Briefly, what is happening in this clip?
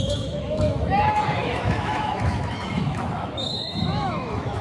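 A basketball bouncing on a hardwood gym floor during play, in repeated thuds, with players and spectators calling out, all echoing in the gymnasium.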